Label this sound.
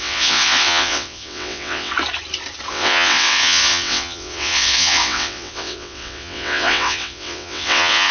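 sponge squeezing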